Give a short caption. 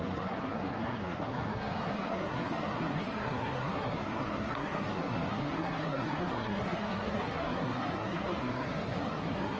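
Steady rushing roar of ocean surf breaking, mixed with wind on the microphone.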